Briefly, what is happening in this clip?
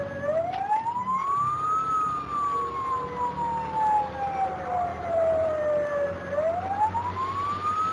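Fire engine siren in a slow wail.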